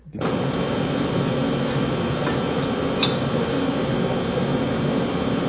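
A steady mechanical hum, like a running machine or fan, comes in suddenly less than half a second in and holds even, with one sharp click midway.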